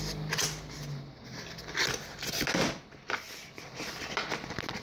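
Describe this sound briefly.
Handling noise from unboxing a battery charger: irregular clicks, taps and rustles as the cardboard box, drawstring pouch, cable and charger are picked up and set down on the counter.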